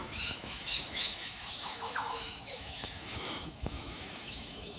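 Steady high-pitched drone of insects chirring, with faint bird chirps scattered over it.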